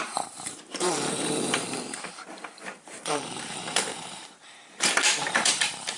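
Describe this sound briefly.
Wooden toy trains and track clicking and clattering as they are handled and pushed around a wooden train table, with a child's breathy, growly mouth noises in between.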